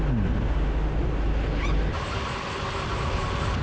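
A car engine idles with a low, steady rumble inside the car, and the rumble cuts off about halfway through. After that there is quieter background with a faint steady whine and a quick, faint high pulsing.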